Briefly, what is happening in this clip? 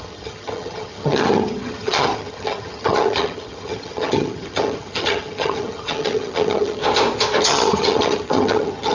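Irregular metal clicks, taps and knocks of hands and tools working wires and breakers inside an open steel circuit breaker panel.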